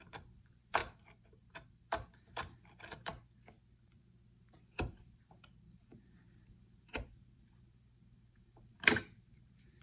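A chisel paring a small rabbet in red oak by hand: sharp, single clicks as the edge cuts through and chips break away, about seven at uneven intervals. The loudest comes near the end, with near silence in between.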